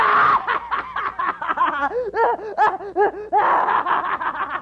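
A possessed character's cackling laugh. It opens with a loud burst, then runs on as rapid, rhythmic 'ha-ha' pulses, and swells loud again after about three and a half seconds.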